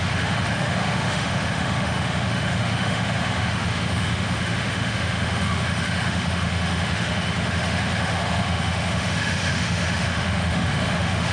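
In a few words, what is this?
diesel locomotive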